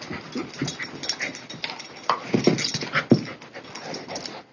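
A dog moving about on carpet, with short irregular breathing sounds and light clicks and rustles, going quieter near the end.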